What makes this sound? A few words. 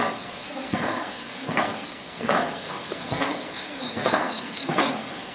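axe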